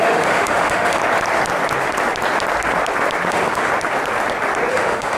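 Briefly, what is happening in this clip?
Audience applauding.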